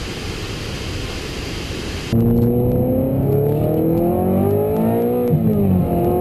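Waterfall rushing as a steady noise, cut off about two seconds in by a car engine accelerating hard. Its pitch climbs, drops at a gear change about three seconds later, then climbs again.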